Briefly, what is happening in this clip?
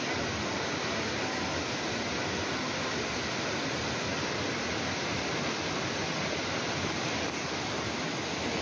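Waterfall and fast-flowing river water rushing in a steady, loud roar.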